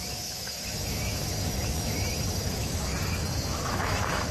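Steady high-pitched drone of insects in the trees, with a few footsteps on a gravel path near the end.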